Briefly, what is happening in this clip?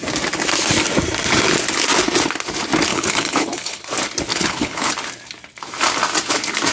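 A mailed package being torn open and unwrapped by hand: continuous irregular crinkling and tearing of the wrapping.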